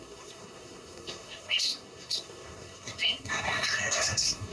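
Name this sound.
bird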